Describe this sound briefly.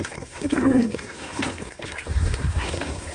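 Litter of 11-day-old Dalmatian puppies making short grunts and squeaks, with small clicks and knocks around them.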